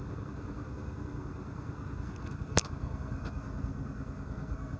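Steady low rumble of a running engine with a faint hum. One sharp click a little past halfway is the loudest sound.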